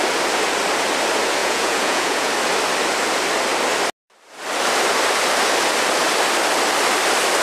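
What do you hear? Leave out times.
Rushing floodwater of a rain-swollen creek pouring over limestone falls and rapids, a loud, steady rush of water.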